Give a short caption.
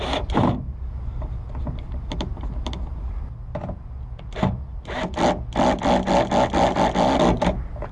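Cordless drill driving the screw of a tie-down anchor into a truck bed rail. It runs in short bursts.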